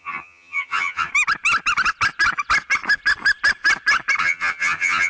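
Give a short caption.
A pair of white-tailed eagles calling at the nest.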